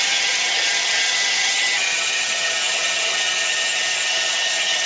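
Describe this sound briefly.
Angle grinder running steadily with a high motor whine and hiss as its disc grinds the paint coating off a thin steel plate.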